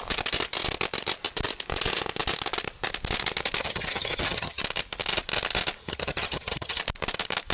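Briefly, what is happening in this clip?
A blixtband firecracker strip going off.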